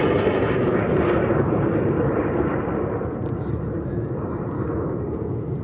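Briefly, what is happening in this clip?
Rocket fired from an M142 HIMARS launcher.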